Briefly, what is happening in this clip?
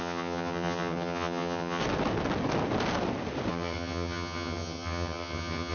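Hurricane-force Bora wind blasting over the microphone.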